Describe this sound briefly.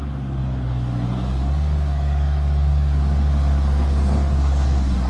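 Bobcat S175 skid steer's diesel engine running and working, its pitch rising and falling as the machine drives and raises and tips its loader bucket.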